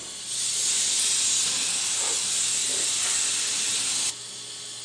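Handheld compressed-air blow gun blasting a steady, loud hiss into a CNC mill enclosure to blow metal chips off the vise. The hiss starts about half a second in and cuts off suddenly after about four seconds.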